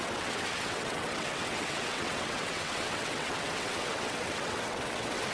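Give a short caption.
A long, continuous barrage of firecracker strings, the crackling packed so densely that it merges into one loud, unbroken noise.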